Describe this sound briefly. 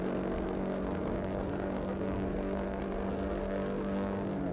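Vehicle engine running under way.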